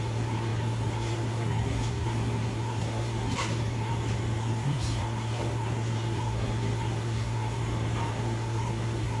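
Operating-room patient monitor beeping a steady pulse tone, a little under two beeps a second, over a steady low hum of room equipment. A single sharp click about three and a half seconds in.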